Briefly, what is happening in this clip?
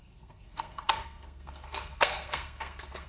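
Plastic toy ice-box playset and its small plastic pieces being handled.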